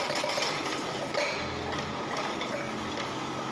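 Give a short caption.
Excavator-mounted hydraulic breaker hammering into concrete road surface, a rapid steady train of chisel blows with a few short pauses as the point is moved, over the excavator's engine running.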